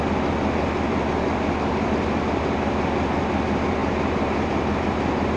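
Diesel locomotive idling steadily while the train stands at the platform: a constant low engine hum with no change in pitch or level.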